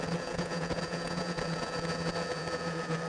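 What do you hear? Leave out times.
Golf cart's D&D 12 HP separately excited DC motor, driven by an Alltrax DCX500 controller, whining steadily at speed under the load of a 500 lb trailer, over a steady rushing noise.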